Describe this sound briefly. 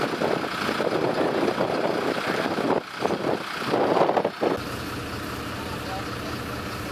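MAN fire engine's diesel idling, with wind gusting on the microphone.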